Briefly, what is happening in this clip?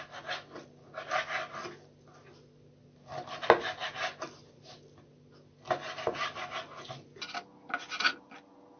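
Long kitchen knife slicing through raw coho salmon into portion pieces and scraping on a wooden cutting board, in a series of short strokes.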